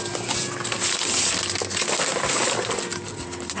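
Paper booklets and a plastic sleeve rustling and crinkling as they are handled and shifted, with scattered light clicks.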